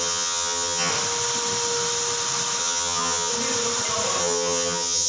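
A steady hiss with a constant humming tone under it, and faint voices in the background; the hiss grows louder near the end.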